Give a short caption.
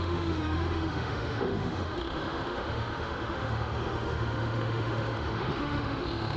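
Belarus 510 tractor's diesel engine running steadily as the tractor drives and works its front loader bucket.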